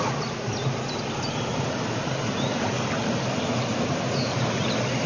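Waterfall water rushing steadily.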